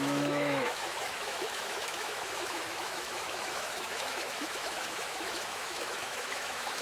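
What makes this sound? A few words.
brown bear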